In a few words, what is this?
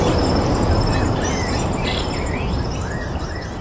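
nature ambience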